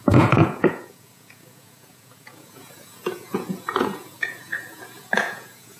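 A DSLR camera and its lens being handled and set down on a table: a louder clatter about half a second in, then a scattering of sharp clicks and light knocks.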